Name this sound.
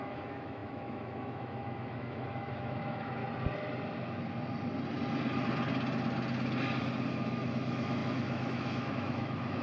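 freight train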